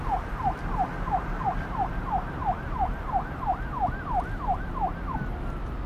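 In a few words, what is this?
siren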